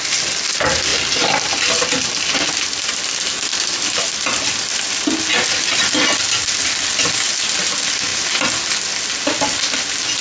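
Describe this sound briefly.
Potato-and-cheese sandwiches sizzling steadily in a margarine-greased ribbed grill pan over medium heat.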